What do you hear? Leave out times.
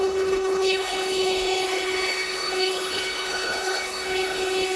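Router table's router motor running at speed with a roundover bit, a steady high whine.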